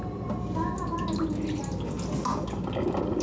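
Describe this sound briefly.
Stainless steel mixing bowl of raw chicken being tilted and handled on a countertop: wet dripping and small liquid sounds, with a few sharp knocks of the bowl against the counter.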